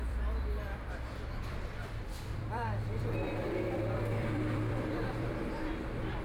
Fuxing Road, Shanghai - walking in the Street
Walking on the street, Community-mall, Binaural recordings, Zoom H6+ Soundman OKM II
Shanghai, China, 1 December 2013, 12:29